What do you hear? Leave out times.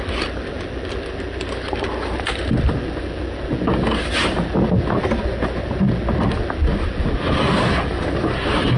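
Hands handling the plastic case of a Radio Shack TRS-80 Model 4P, trying to work it open.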